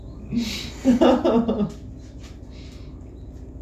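A short breathy huff, then a brief pitched vocal sound lasting under a second, then a quieter stretch with a few faint light clicks.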